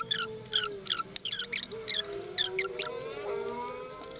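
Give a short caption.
Eating sounds.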